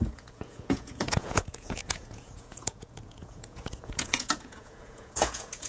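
Scattered clicks, taps and light rustling from test leads and clips being handled and moved into place on a circuit board, with a louder cluster of knocks near the end.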